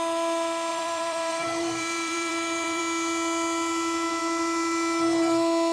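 CNC router spindle and end mill milling a slot in aluminium plate: a steady whistling whine with a stack of overtones, shifting slightly about one and a half seconds in and again near the end.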